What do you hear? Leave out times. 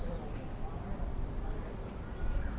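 Insects calling steadily.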